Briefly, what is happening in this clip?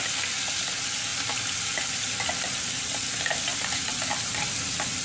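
Blended chilli and shallot sambal paste sizzling in hot oil in a pan: a steady frying hiss with scattered sharp crackles as the paste hits the oil.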